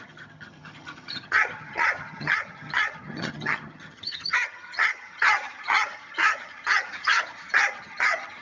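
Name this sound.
dog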